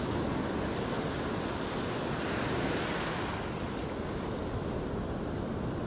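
Ocean surf breaking and washing up the beach, with wind buffeting the microphone. One wave breaks louder and brighter about two and a half seconds in.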